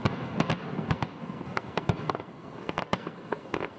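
Aerial fireworks shells bursting, many sharp bangs and pops in quick, irregular succession.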